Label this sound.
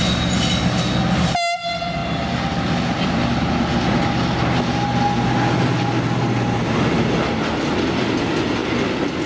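diesel locomotive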